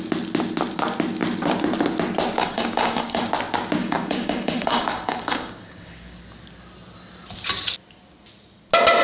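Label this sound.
batter mixing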